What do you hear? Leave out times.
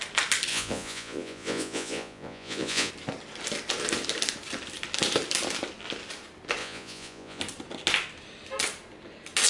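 Plastic stretch wrap and packing tape on a cardboard box crinkling and tearing as it is pulled and cut open with scissors.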